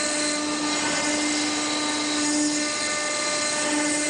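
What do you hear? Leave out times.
CNC router spindle running at a steady high speed while its small engraving bit cuts marble: a continuous whine with a gritty grinding hiss from the cut.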